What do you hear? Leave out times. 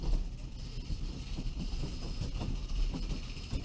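Bobsled roller coaster car rolling along its track, a low rumble with many small irregular knocks and rattles.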